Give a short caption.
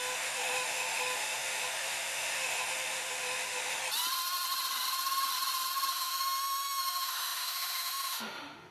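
Clicks and knocks as the blender jug is handled and set on its base.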